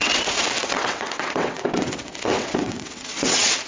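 Consumer fireworks going off: a quick string of sharp bangs and pops at irregular intervals, with a brief high whistle at the start and a hissing rush near the end.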